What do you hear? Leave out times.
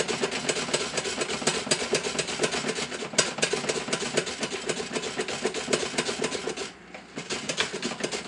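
Celery stalks slid rapidly back and forth across a mandoline slicer, giving a fast, rhythmic clatter of slices being cut.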